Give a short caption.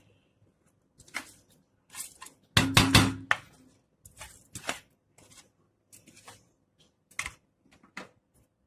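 Drained soaked rice being tipped and scraped from a container into an aluminium pot of boiling water, with scattered clicks and clinks of the container against the pot. There are three louder runs of rapid clatter.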